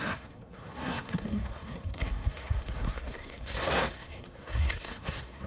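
Intermittent rustling and handling noises, coming in a few short bursts about a second apart.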